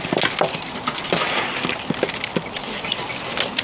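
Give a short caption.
Crisp fried onions being scattered onto marinated chicken pieces in a large steel pan, giving faint irregular crackles with a few sharper clicks.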